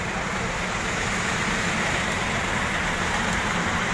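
Steady road-vehicle noise, engine rumble and traffic, growing slightly louder.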